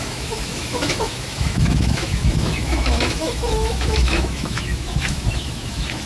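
Gamecock clucking in short calls a few times. A low rumbling thump comes about one and a half seconds in.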